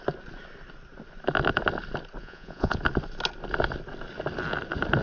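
Irregular clicks and knocks of a spinning rod and reel being handled and laid down on an inflatable paddleboard, over a low hiss of wind and water. The knocks come thicker and louder near the end.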